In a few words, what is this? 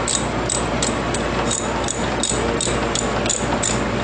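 ratchet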